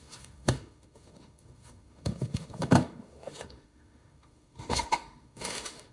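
Hands handling a plastic trading-card repack cube: several sharp clicks and taps of the clear plastic case and cards knocking against each other and on the table, scattered at irregular moments.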